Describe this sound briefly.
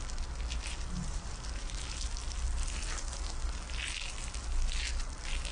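Hands rubbing and massaging through wet hair at the scalp and neck, giving soft, scattered crackles and rustles over a low steady hum.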